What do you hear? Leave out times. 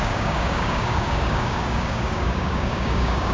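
Road traffic passing on a wet road: tyre hiss and engine hum that swell as vehicles go by.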